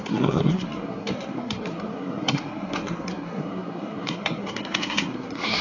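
Computer keyboard typing: a scattered run of quiet, separate keystrokes as a short name is entered into a text field.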